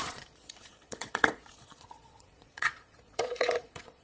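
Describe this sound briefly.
Plastic play-dough pots and molds being handled: a few short, sharp clicks and crinkling rustles.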